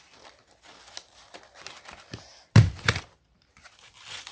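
Paper strips rustling as they are handled and fed into a desk stapler, then the stapler pressed shut with two loud snaps close together a little under three seconds in.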